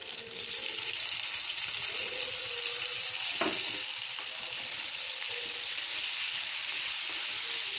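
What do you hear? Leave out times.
Potatoes, onions and shredded cabbage frying in hot oil in a pan, a steady loud sizzle with a few knocks of the stirring spoon against the pan.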